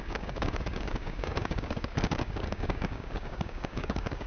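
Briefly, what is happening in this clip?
Road and wind noise in a moving car, with dense crackling from wind buffeting the microphone.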